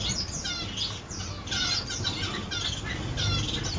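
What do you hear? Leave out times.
A room full of caged small finches chirping and calling, many short overlapping high chirps in quick succession.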